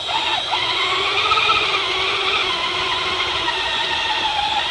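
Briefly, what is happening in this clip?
Small electric winch motor on a radio-controlled scale crawler whining under load.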